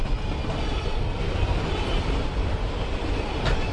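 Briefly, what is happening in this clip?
Railroad cars of a passing train rolling by at close range: a steady, loud rumble and rattle of wheels on the rails, with a few sharp clicks.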